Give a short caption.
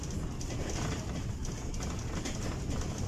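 Interior noise of a Bolloré Bluebus 12 m battery-electric city bus in motion: a steady low rumble of tyres on the road with a high hiss, no engine note.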